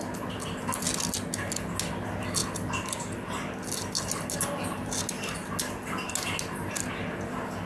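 Small plastic LEGO bricks clicking and tapping as they are handled and pressed together on the model, in scattered sharp clicks over a faint steady hum.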